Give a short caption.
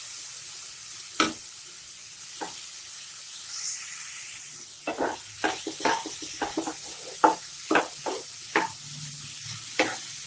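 Grated carrot frying in hot ghee with a faint steady sizzle, while a spatula stirs it and scrapes and knocks against the pan.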